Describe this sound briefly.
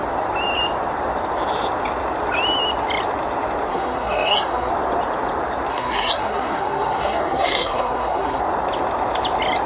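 Great grey shrike singing.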